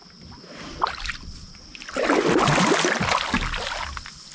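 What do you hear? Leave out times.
Stand-up paddleboard moving through shallow water, with water sloshing and scattered knocks against the board.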